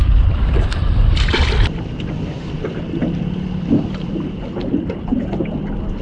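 Wind buffeting the microphone, cutting off about one and a half seconds in. After that, choppy water slapping against the small boat's hull, with a low steady hum underneath.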